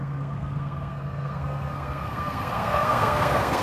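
Road traffic: a steady vehicle drone, then a vehicle passing close by about three seconds in, its noise swelling and falling away.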